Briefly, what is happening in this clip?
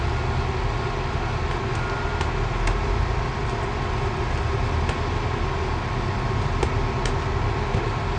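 Boxing gloves smacking leather focus mitts in scattered sharp hits.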